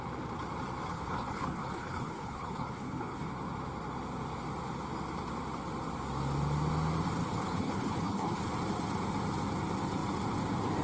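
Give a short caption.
Hind 999 combine harvester and Eicher 485 tractor engines running together steadily while the combine's unloading auger pours grain into the tractor's trolley.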